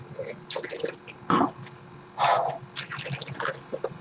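A wine taster sipping and slurping white wine, pulling air through it in several short hissing draws. A sharp click about one and a half seconds in is the loudest sound.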